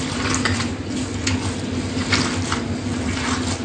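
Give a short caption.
Raw chicken mince and spices being squeezed and kneaded by hand in a glass bowl: irregular short squishing strokes. A faint steady low hum lies underneath.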